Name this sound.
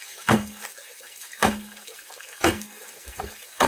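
chopping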